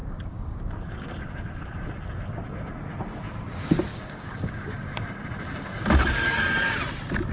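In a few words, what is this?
trolling motor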